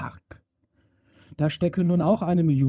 lehesten - staatsbruch
Produktion: Deutschlandradio Kultur/Norddeutscher Rundfunk 2009
Germany